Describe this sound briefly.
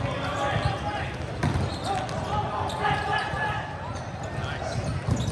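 Volleyball play in a large, echoing hall: players shouting and calling over a din of many voices, with the ball being struck now and then.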